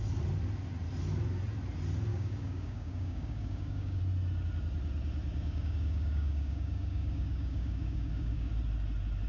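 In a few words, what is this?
car engine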